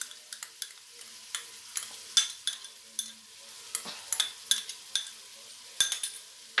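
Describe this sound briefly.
Onions and ginger-garlic paste frying in oil in a metal pot, sizzling steadily, while a perforated steel skimmer ladle scrapes and clinks against the pot again and again.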